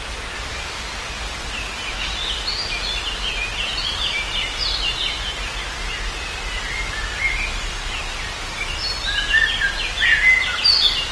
Grgar, Grgar, Slovenia - Near stream Slatna
Birds in the forest. Recorded with Sounddevices MixPre3 II and LOM Uši Pro.